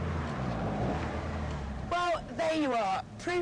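Two turbocharged rally-bred cars racing on a track: an Audi Sport Quattro with a 2.1-litre five-cylinder and a Mitsubishi Lancer Evo 6 with a 2-litre four-cylinder, their engines running hard under load. Speech takes over about halfway through.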